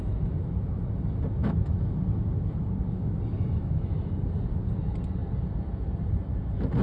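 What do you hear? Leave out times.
Steady low rumble of a car's tyres and engine on wet pavement, heard from inside the cabin.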